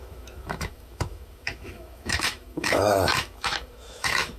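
Metal chopsticks clicking and tapping against a plastic food tray as food is picked up: a scatter of light, irregular clicks. A short hum of voice comes a little past the middle.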